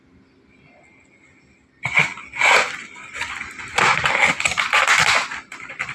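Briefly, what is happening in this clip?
Cardboard box with its packaging being opened and handled by hand.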